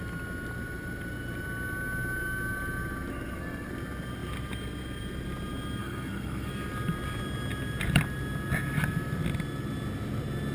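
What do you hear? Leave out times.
Helicopter starting up, heard from inside the cockpit.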